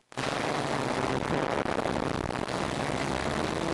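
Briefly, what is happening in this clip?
F450 quadcopter in flight, heard through its FPV link's audio.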